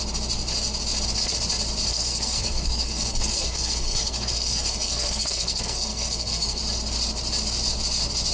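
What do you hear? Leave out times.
Steady hiss of pots cooking on a gas stove.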